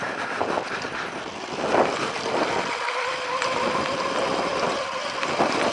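Sur-Ron Light Bee electric dirt bike rolling slowly along a gravel track on a little throttle from a nearly flat battery: a steady motor whine comes in about one and a half seconds in, over a rush of tyre and wind noise.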